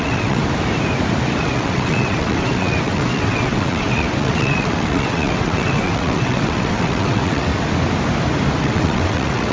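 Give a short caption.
The San Marcos River rushing steadily over a low weir into white-water rapids.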